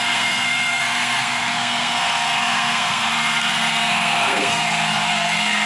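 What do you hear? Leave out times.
Ecovacs Deebot robot vacuum running steadily, a continuous motor and suction whir. The sound shifts abruptly a few times.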